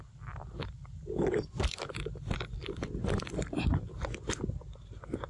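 A macaque crunching and chewing fruit close to the microphone: irregular crisp crunches, loudest about one and a half seconds in.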